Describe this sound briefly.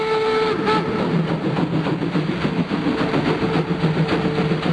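Steam train sound.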